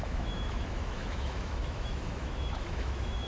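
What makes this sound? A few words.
reversing beeper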